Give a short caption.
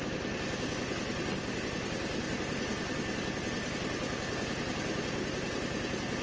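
Engine-driven rice milling machine running steadily, a dense, even mechanical drone with no changes in speed.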